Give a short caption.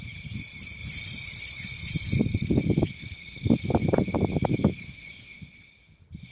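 Steady insect chorus of crickets.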